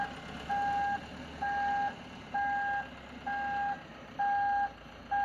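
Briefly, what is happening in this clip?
Self-loading concrete mixer truck's Yunnei YN4102 four-cylinder diesel engine running.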